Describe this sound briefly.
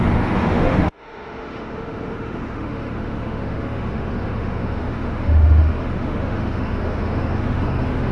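Bus diesel engine running steadily under load, heard from inside the driver's cab, with a low hum and road noise.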